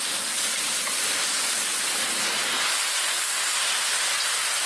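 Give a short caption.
Beef, onion, bell pepper and snow peas sizzling steadily in a hot wok as they are stir-fried.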